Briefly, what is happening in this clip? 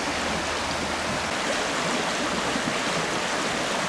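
River water rushing steadily over a shallow, stony riffle.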